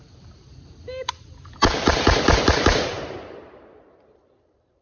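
A short beep, then six rapid semi-automatic shots from an M14A rifle in 7.62 NATO (.308), fired about a fifth of a second apart (a Bill drill). Each loud crack is followed by an echo that fades away.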